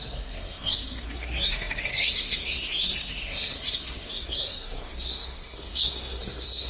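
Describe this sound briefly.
Small songbirds chirping and singing without pause: a busy run of quick, high chirps and trills repeating over and over.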